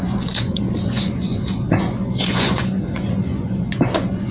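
Foam packing insert being pulled out of a soft TPU phone case: a series of short scraping, crinkling rustles, with a slightly longer one about halfway through.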